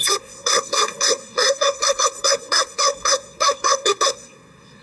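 Rubber chicken squeeze toy squeezed over and over: a quick run of short squawks, about five a second, that stops about four seconds in.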